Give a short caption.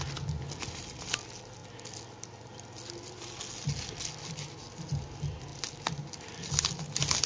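Bubble wrap crinkling and crackling as it is unwrapped by hand, with masking tape being peeled away.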